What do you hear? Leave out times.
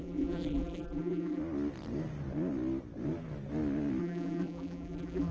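Motocross bike engine revving hard and backing off again and again.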